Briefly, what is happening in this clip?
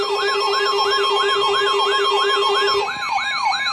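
Several NOAA weather radios alarming together for a severe thunderstorm warning.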